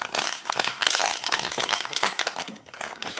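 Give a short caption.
Foil blind bag crinkling and crackling as hands pull and twist at it, trying to tear it open; the bag won't open.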